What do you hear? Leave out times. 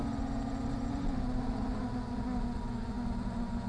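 Brushless quadcopter's motors and propellers running with a steady hum whose pitch drifts up and down with throttle, over heavy wind rumble on the onboard microphone.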